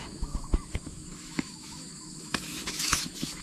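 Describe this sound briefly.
Scattered light clicks and taps of hands handling fishing tackle.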